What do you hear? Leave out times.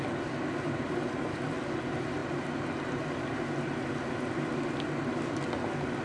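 Steady fan noise: an even hum and hiss that does not change.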